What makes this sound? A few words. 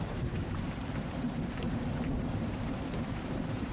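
thunderstorm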